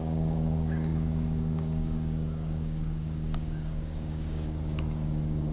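MSR Pocket Rocket 2 gas canister stove burning steadily under a frying pan with a low, even hum, and a few light clicks of a utensil against the pan.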